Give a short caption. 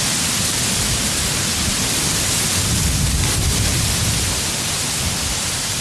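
Dry common reeds rustling and brushing against each other in the wind: a steady hiss, with low gusts of wind swelling several times.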